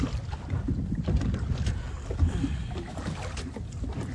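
Wind buffeting the microphone over water slopping and splashing against the side of a small boat at sea, in irregular small splashes.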